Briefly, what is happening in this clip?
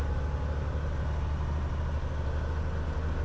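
Semi truck's diesel engine and road noise while driving down the highway: a steady low drone.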